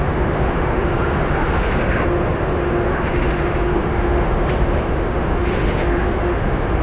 Sur un banc près de l'église d'Anglefort sonnerie de 18h, au loin un stade de skateboard et l'usine Ferropem .
France métropolitaine, France, 11 September 2019, 18:00